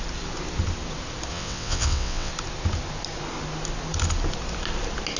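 Computer keyboard keystrokes: scattered, irregular taps, about eight or nine across the stretch, as entries are typed into the project plan. A faint low hum runs beneath.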